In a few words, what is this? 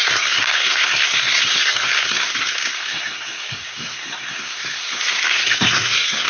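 deep frying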